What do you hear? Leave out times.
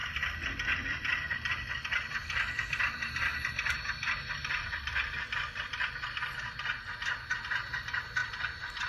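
Model train of short tank cars rolling along the track, its wheels rattling and clicking steadily over the rails over a low motor hum.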